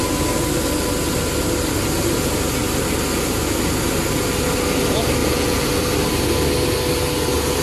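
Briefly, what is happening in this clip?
Triple-screw plastic compounding extrusion line and its strand pelletizer running, a steady machine drone with a constant hum.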